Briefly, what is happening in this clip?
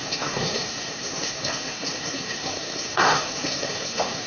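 A metal saucepan knocking and clinking against its water-bath pan and small glass jars as melted beeswax salve is poured into the jars. There are a few separate clinks.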